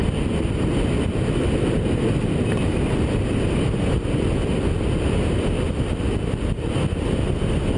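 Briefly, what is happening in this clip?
Loud, steady wind rushing over the microphone of a camera on a road bike descending a mountain pass at speed.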